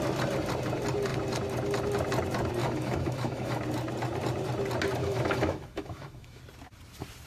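Elna sewing machine running steadily, stitching a pin tuck through denim, then stopping about five and a half seconds in. A single sharp click comes shortly before it stops.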